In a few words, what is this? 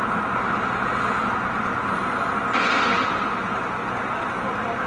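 background noise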